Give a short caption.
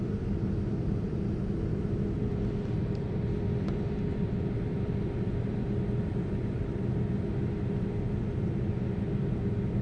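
Cabin noise of an Airbus A319-132 on the ground, its IAE V2500 engines running at low thrust: a steady low hum with a faint steady whine above it, holding level without spooling up.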